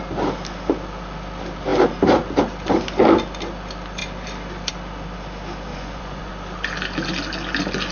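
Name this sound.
liquid pouring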